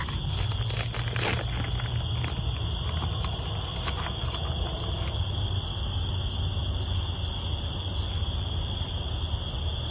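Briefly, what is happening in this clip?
Steady chirring of night insects over a low steady rumble.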